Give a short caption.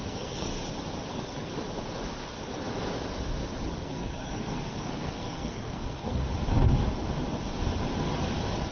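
Pacific surf surging and churning through a narrow basalt rock channel, a steady rushing wash.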